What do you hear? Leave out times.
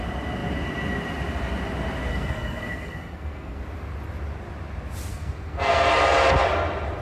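Metro-North commuter trains sounding their horns over the steady rumble of trains in the station.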